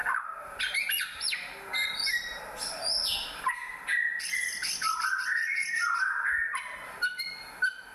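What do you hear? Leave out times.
White-rumped shama singing: a long, varied run of clear whistles, slurred notes and rapid trills and chatters.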